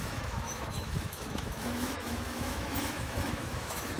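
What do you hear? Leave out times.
Diesel engine of a rail-mounted boom machine running steadily as it travels along the track with a battery magnet hanging from its boom; a low rumble under a broad hiss.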